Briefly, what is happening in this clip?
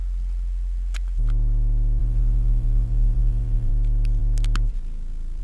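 Deep bass tones from a pair of Behringer VP1800S 18-inch PA subwoofers.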